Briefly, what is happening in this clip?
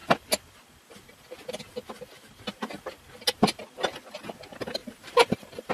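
Irregular clicks and knocks of steel leaf-spring leaves and C-clamps being handled as a truck's front leaf-spring pack is stacked and clamped together.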